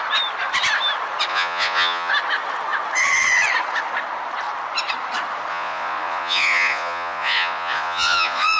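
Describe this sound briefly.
A flock of gulls calling, many short harsh cries overlapping at irregular intervals, over a steady background noise.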